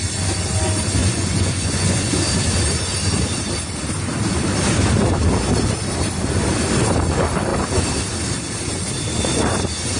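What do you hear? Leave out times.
Freight train of tank cars rolling past at speed.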